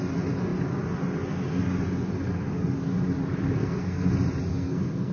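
Kubota rice combine harvester running steadily while harvesting, a constant engine drone.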